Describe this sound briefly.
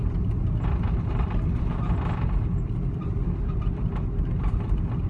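Steady low rumble inside an Airbus A330-200's cabin as the airliner rolls off the runway onto a taxiway after landing: engine noise and landing gear rolling over the pavement.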